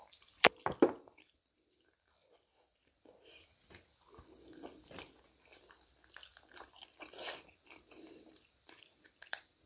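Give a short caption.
Close-miked chewing and biting of KFC fried chicken: irregular crunches with wet mouth sounds.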